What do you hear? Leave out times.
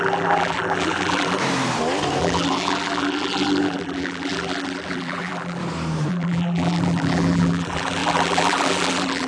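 Racing car engines accelerating hard and revving up through gear changes as the cars pass one after another.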